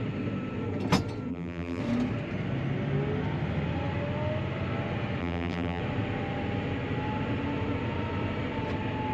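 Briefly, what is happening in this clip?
Claas Arion 650 tractor running, heard from inside the cab while driving.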